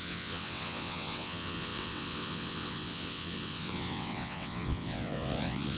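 Handheld red marine distress flare burning with a steady, rushing hiss, its tone sweeping down and back up near the end as the flare is moved about. A single knock about five seconds in.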